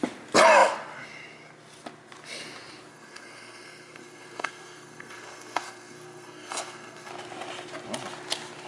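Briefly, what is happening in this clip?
Scattered knocks, clicks and clatter from parts and tools being handled.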